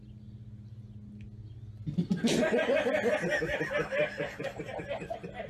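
A person bursts into loud, rapid laughter about two seconds in, after a quiet stretch with a faint low hum.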